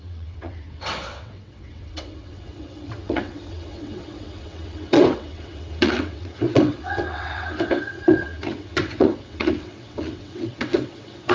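Irregular clicks and knocks from a covered steamer pot on a gas stove as its metal lid is handled and set, over a low steady hum. The loudest knock comes about four and a half seconds in, and a short faint tone is heard in the middle.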